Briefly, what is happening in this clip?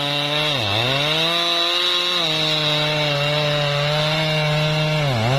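Husqvarna 395 XP two-stroke chainsaw cutting through a trembesi (rain tree) trunk.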